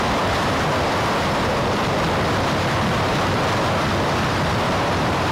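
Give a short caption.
Loud, steady wind rush buffeting a GoPro's microphone while riding.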